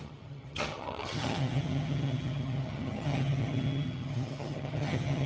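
Foxbody Mustang's fuel-injected V8 starting about a second in and then running with its idle rising and falling, started with the headlights on as a load during a base idle relearn after the battery was disconnected.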